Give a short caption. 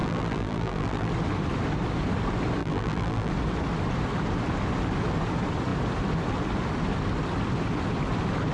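Rushing water.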